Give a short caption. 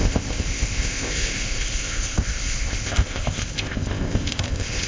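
Mountain bike riding down dirt singletrack: wind buffeting the microphone over the rumble of knobby tyres on dirt, with the bike rattling and a few sharp knocks from bumps.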